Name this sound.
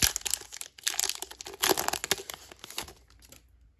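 foil wrapper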